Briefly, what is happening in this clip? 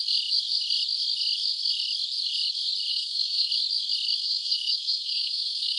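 Night chorus of autumn insects singing together: a steady, dense, high trilling with a lower chirp repeating at an even pace beneath it.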